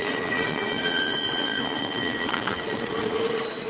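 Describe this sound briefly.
Double-stack intermodal well cars of a CSX freight train rolling past, a steady rumble of wheels on rail with several high, shifting wheel-squeal tones that come and go.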